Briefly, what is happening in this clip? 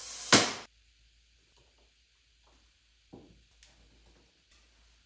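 Clicks and wooden knocks of a furniture glue-up: a one-handed trigger bar clamp is squeezed tight, and walnut frame parts and posts are knocked together and set in place.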